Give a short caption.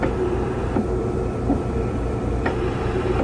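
Steady low mechanical hum with a few faint ticks scattered through it.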